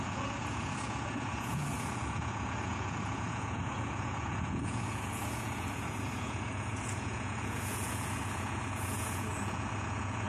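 Truck-mounted mobile crane's diesel engine running steadily while it hoists a load, with several short hisses and a few light knocks, the strongest about four and a half seconds in.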